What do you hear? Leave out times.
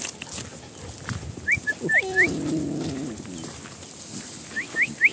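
A dog whimpering and giving short vocal sounds on and off. Through it, small birds repeat quick runs of three or four rising chirps.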